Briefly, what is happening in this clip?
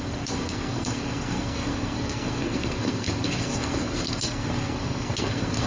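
Small irregular metallic clicks and taps as a Kodak Retina IIIS sprocket shaft is worked down through the camera body and into the sprocket, over a faint low steady hum.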